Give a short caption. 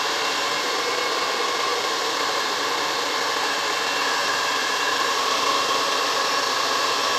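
Handheld hair dryer running steadily as it blows through long hair: an even rush of air with a faint, constant motor whine.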